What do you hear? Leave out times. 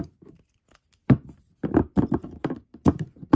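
Handmade plastic-covered toy moth figures knocked, rubbed and pushed together by hand on a tabletop: irregular bouts of clicks, thunks and crinkling plastic.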